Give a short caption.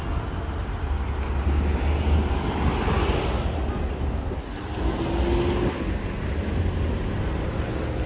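Street traffic in a jam.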